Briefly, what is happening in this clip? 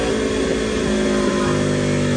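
Aprilia RSV4 RR's V4 engine heard from the rider's seat at speed, its pitch rising and falling as the throttle is worked through the bends, over wind noise.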